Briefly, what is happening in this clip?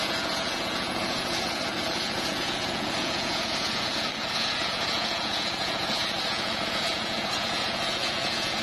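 Large sawmill circular saw running steadily while a mahogany log is fed through and cut into a beam.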